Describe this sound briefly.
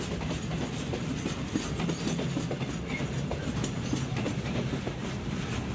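Container freight train's wagons rolling past: a steady low rumble with wheels clattering over rail joints.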